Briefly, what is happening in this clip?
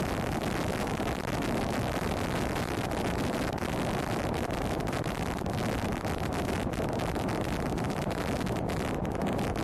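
Honda Deauville NT650V V-twin motorcycle ridden at a steady cruising speed: a loud, even drone of engine and road noise mixed with heavy wind rush on the mounted microphone.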